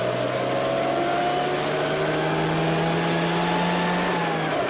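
Ferret scout car's engine running, its note rising slowly over several seconds, then dropping away near the end.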